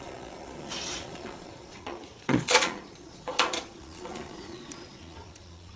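A few sharp metallic clanks and rattles from a poultry scalder's steel dunking rack and frame as it is handled, the loudest about two seconds in and again a second later.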